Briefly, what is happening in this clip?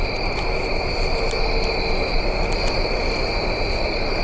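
Crickets trilling steadily in a continuous high-pitched chorus, over a soft rustling noise.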